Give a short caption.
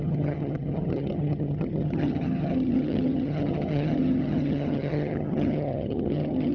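A 450-class motocross bike's engine heard close up from the rider's helmet, revving hard and rising and falling in pitch again and again as the throttle opens and closes around the track.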